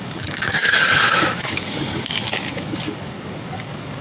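Foil wrapper of a trading-card pack crinkling as it is peeled off the cards, followed by a few faint clicks of the cards being handled.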